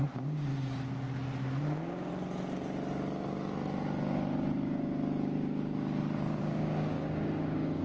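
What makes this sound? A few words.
car engine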